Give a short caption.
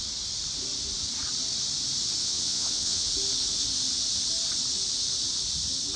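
Steady, high-pitched chorus of insects such as crickets, an unbroken buzzing hiss that does not pause.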